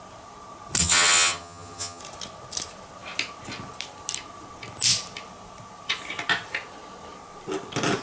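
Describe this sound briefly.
K'nex plastic pieces clicking and clattering as they are handled and snapped together: scattered sharp clicks.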